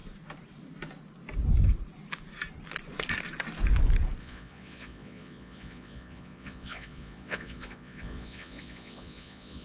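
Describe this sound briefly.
Steady, high-pitched chorus of tropical insects buzzing without a break.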